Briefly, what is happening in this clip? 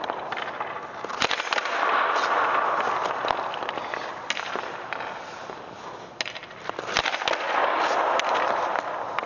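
Hockey shooting drill on an indoor rink.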